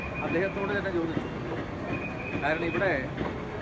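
A man's speech in a crowd, over a steady low rumble and a thin high steady tone that comes and goes.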